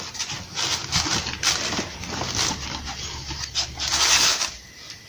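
Hands handling a nylon tactical first-aid pouch: irregular rustling and scraping of fabric and webbing as items are pushed into its loops and compartments. The rustling is loudest about four and a half seconds in.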